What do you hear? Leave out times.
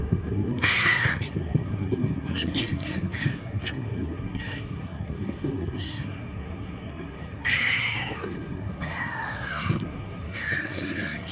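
Gulls giving harsh, falling calls, a dozen or so scattered through.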